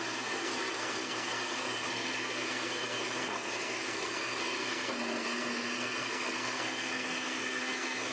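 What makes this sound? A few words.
blender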